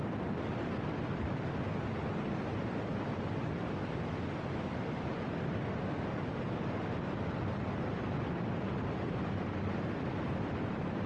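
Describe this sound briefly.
Steady rush of ocean surf breaking on the shore, mixed with wind.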